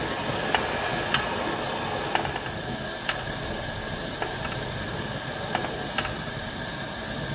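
Silicone spatula stirring sugar and water in a stainless steel saucepan to dissolve the sugar for syrup, with light, irregular ticks against the pan about once a second over a faint steady hiss.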